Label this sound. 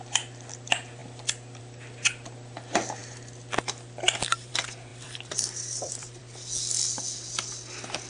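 baby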